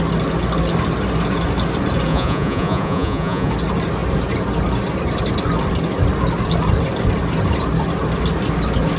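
Aquarium water trickling faintly and steadily, with small scattered drips and a low steady hum underneath.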